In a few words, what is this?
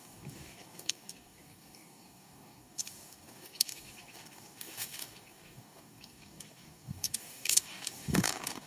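digging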